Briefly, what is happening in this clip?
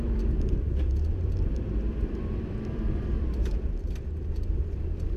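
Off-road vehicle driving over a rough dirt track: a steady engine and road rumble throughout, with scattered sharp clicks and knocks from the bumpy ground.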